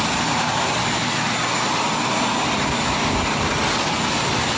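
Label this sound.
shop vac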